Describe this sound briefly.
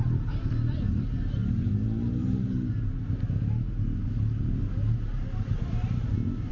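Busy city street ambience: a steady rumble of passing road traffic, cars and motorcycles, with people talking nearby.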